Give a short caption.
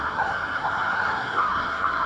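Street noise at a busy city crossing: steady traffic hum with vehicles passing over the wet road close by, and brief high tones here and there.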